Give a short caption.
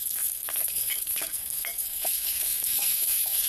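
Sliced onions sizzling in oil in a steel kadai, stirred with a steel spatula that scrapes and clacks against the pan.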